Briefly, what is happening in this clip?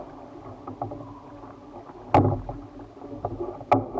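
Paddling a Stealth Profisha 475 sit-on-top fishing kayak: paddle strokes splashing and water sloshing against the plastic hull, with several sharp knocks spread irregularly through it.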